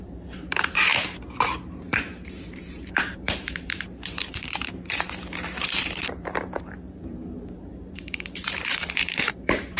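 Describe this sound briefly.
Hands handling cosmetics packaging: paper and cardboard rustling, crinkling and tearing, with sharp clicks and taps of caps and boxes, in short bursts separated by pauses.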